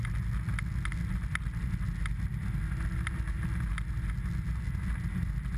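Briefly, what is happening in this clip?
Steady low rumble of a fast sled run down a packed snow trail.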